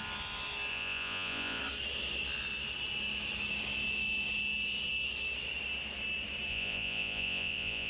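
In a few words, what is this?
table saw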